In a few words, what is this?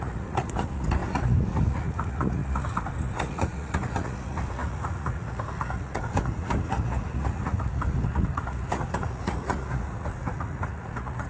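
steam train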